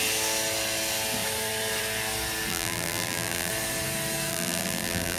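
Small 80-watt solar diaphragm water pump running with a steady buzzing hum, pumping water up through a clear hose. The hum eases slightly over the first second.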